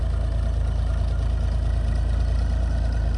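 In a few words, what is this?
tractor engine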